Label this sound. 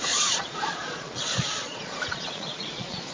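ambience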